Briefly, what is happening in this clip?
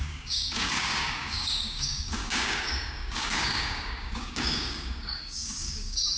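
Squash rally.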